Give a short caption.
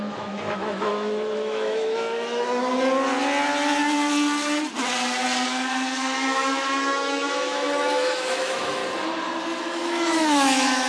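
Tyrrell 012 Formula 1 car's Cosworth DFY V8 running at high revs.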